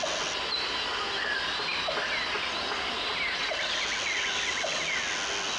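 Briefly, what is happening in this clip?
Busy chorus of many overlapping chirping and whistled bird calls.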